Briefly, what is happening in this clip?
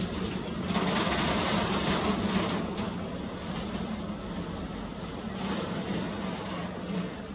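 Container freight train rolling past and away.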